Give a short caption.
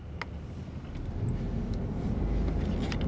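Car cabin noise while driving.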